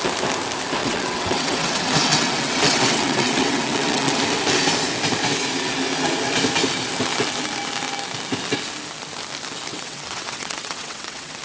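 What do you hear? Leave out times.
Steady heavy rain falling on a wet road and surroundings.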